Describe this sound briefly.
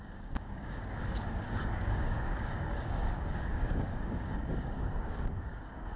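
Loud, steady rumbling noise of a vehicle in motion, with scattered clicks and knocks.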